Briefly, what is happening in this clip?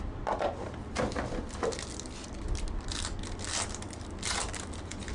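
Foil wrappers of Panini Court Kings basketball card packs crinkling and tearing, with irregular clicks and taps of boxes and cards being handled.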